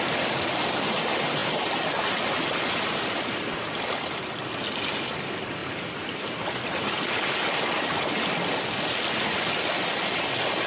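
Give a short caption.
Road and wind noise of a moving car, heard from inside.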